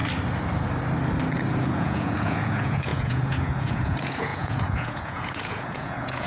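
A dog crunching and gnawing a pinecone: a running series of crisp cracking clicks, denser and louder from about three and a half seconds in. A low steady drone sits underneath for the first half.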